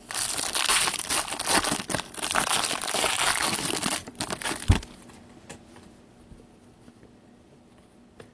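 Plastic packaging crinkling and rustling as gloved hands handle trading cards, ending with a low knock about four and a half seconds in.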